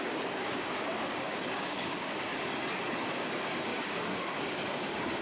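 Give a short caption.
Freight train rolling past close by, its tank cars and covered hoppers making a steady loud noise of steel wheels on rail.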